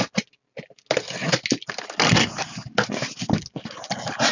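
Sealed cardboard case of trading-card hobby boxes being handled and opened: short, irregular bursts of cardboard scraping and rustling, with a heavier thump about two seconds in.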